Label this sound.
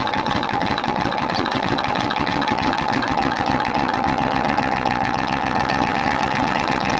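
tractor engine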